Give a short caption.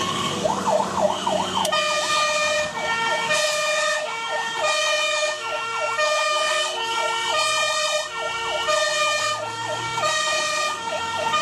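Fire engine siren heard from inside the cab of a Magirus-Deutz 192D11 on an emergency run.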